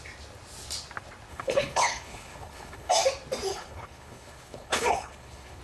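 A person coughing: three short coughs spread over a few seconds, over a faint low room hum.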